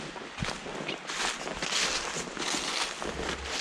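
Footsteps crunching through dry fallen leaves at a steady walking pace, about two steps a second.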